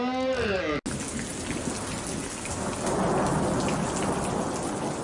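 A V8-swapped Allis-Chalmers pulling tractor's engine revs up and back down, then cuts off abruptly about half a second in. After that, a steady rumbling, hissing noise like rain and thunder swells and then slowly fades.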